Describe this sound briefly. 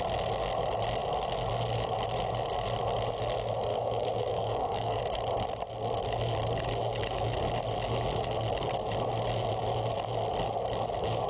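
Steady rush of wind buffeting a camera mounted on a racing road bike at speed, mixed with tyre noise on the road.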